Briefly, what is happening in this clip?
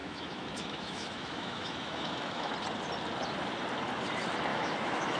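Steady rushing outdoor noise that grows gradually louder.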